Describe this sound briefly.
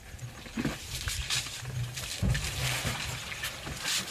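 African elephant flinging and slapping wet mud with its trunk during a mud bath: irregular wet splats and splashes.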